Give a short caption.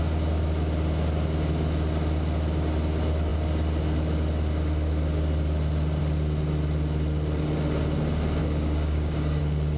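Cessna 152's four-cylinder Lycoming piston engine and propeller heard from inside the cabin, running steadily.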